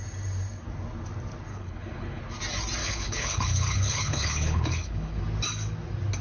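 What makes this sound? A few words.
spoon stirring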